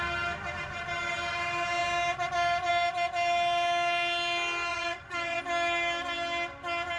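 Several truck horns of different pitch sounding together in long, steady, overlapping blasts as a drive-by honking salute, with brief breaks about four and a half and six and a half seconds in.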